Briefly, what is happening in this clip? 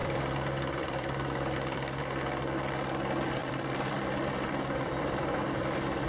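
Light single-rotor helicopter flying past.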